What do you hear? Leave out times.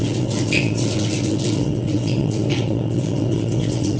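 Steady low hum of aquarium equipment, with faint water trickling and scattered light ticks.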